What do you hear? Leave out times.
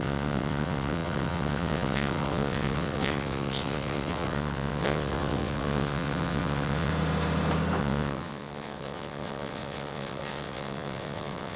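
Heavy diesel engine running steadily, with a few metallic clanks.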